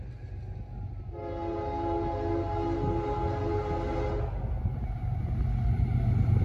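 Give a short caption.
Air horn of two GE ES44AC diesel locomotives sounding several blasts as the freight train approaches.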